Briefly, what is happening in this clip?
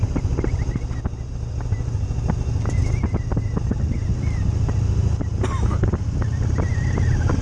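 Motorcycle riding at road speed: a steady low engine and road drone, with gusty wind noise on the microphone.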